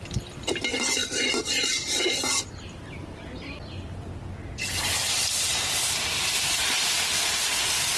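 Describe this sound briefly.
Pieces of koi fish going into hot mustard oil in an iron kadai.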